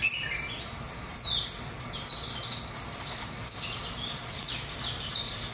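Several small aviary songbirds chirping and singing at once: a dense stream of short, high notes, many of them sweeping downward, several a second.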